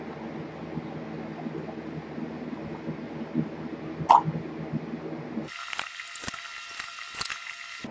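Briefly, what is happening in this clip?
Diethyl ether being drained and poured through a plastic funnel into a glass flask, a faint trickling with small clicks over a steady low hum.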